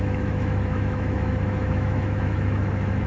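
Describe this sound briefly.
LG TurboWash front-loading washing machine in its final spin, the drum spinning fast with a steady motor hum.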